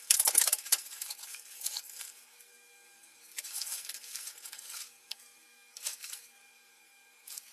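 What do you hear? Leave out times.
Gravel and stones crunching and scraping in irregular bursts with short pauses, as someone moves about and works on a gravel bed. A faint steady hum runs underneath.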